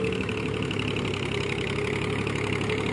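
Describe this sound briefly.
Massey Ferguson 135 tractor engine running steadily under load as it pulls a cultivator through wet mud, growing louder as the tractor comes closer.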